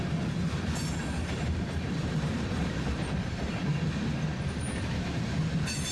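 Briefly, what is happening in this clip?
Long freight train's cars rolling past: a steady rumble of wheels on rail.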